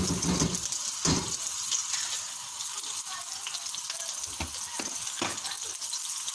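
Sliced onions tipped into hot cooking oil in an aluminium pot, frying with a steady sizzle and a few soft knocks.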